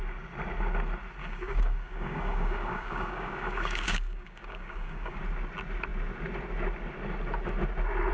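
Wind buffeting the microphone of a surfboard-mounted action camera over the rush of whitewater as the board rides a breaking wave, with a steady low rumble. A brief sharp burst of splashing spray about halfway through.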